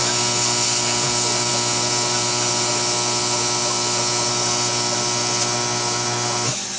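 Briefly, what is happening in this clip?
TIG welding arc on steel: a sharp click.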